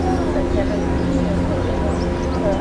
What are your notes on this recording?
Estacao de Aregos, Portugal. Mapa Sonoro do Rio Douro. Aregos railway station, Portugal. Douro River Sound Map